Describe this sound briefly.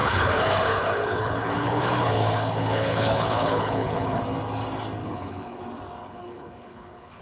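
Drag racing cars accelerating hard down the strip, their engines climbing in pitch as they pull away and fade, in three separate passes cut one after another.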